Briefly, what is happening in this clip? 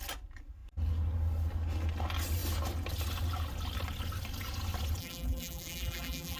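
Water splashing onto wet pavement beside an open car door, over the car's steady low hum.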